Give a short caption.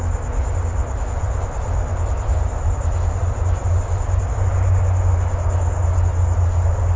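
Steady, high-pitched chirring of an insect chorus in scrub habitat, over a continuous low rumble.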